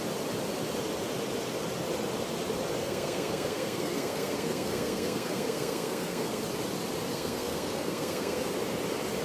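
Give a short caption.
The Swat River's fast, heavy flow rushing over rocks in whitewater rapids, a steady rush of water.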